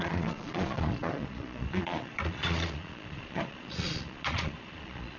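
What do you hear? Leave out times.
Irregular clicks and knocks of small objects being handled and set down on a bench, likely a multimeter and its probes being picked up and readied.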